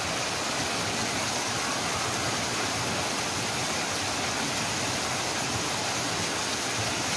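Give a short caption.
Decorative fountain: small water jets and sheet cascades over stone ledges splashing into a shallow pool, a steady rush of falling water.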